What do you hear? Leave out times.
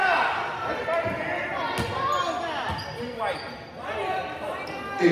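A basketball bouncing and dribbling on a hardwood gym floor, with players' and spectators' voices echoing through the large hall.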